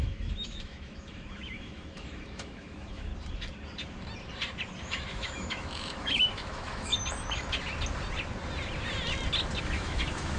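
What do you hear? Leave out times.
Wild birds chirping and calling, many short high chirps and little rising-and-falling calls, over a low uneven rumble.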